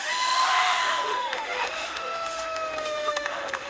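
Buckets of ice water dumped over several people at once: a rush of splashing water in the first second, then long shrieks and yells at the cold.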